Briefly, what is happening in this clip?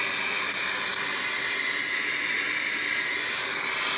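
Shortwave radio static from an RTL-SDR receiver with an HF upconverter: a steady hiss with no station audible.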